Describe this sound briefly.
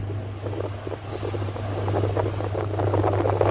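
Vintage Toshiba stand fan with a cast-iron base running on speed 1: a steady low motor hum with faint air noise and scattered light ticks.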